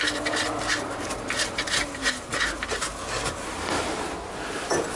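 Small metal clicks and scraping as an oil drain plug with a new copper washer is threaded into the sump by gloved hands, the cotton gloves rubbing on the metal. A few sharper ticks come later on.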